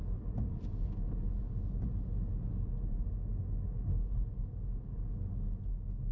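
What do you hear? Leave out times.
Steady low rumble of a car driving at town speed, heard from inside the cabin: engine and tyre noise on the road, with a few faint ticks.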